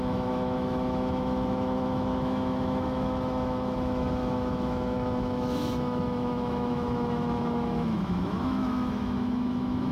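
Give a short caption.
Suzuki GSX-S750's inline-four engine cruising under steady throttle.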